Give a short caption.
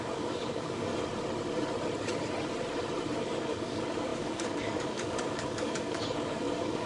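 Stainless steel double boiler on the stove cooking hot process soap: a steady rumbling hum, with a few short clusters of faint ticks.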